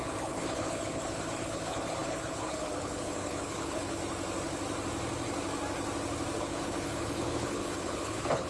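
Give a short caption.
Diesel engines of a Kubota and a New Holland tractor, hitched back to back for a tug-of-war pull, running steadily at an even speed.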